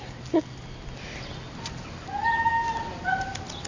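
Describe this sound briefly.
Crunching and ticking of footsteps on dry grass.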